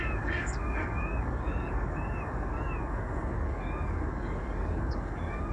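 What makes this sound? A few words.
bird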